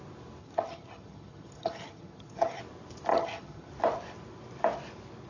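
Knife slicing cooked chicken breast on a plastic cutting board: seven short knocks of the blade meeting the board, about one every three-quarters of a second.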